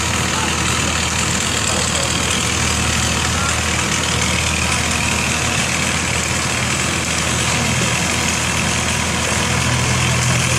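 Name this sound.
excavator engine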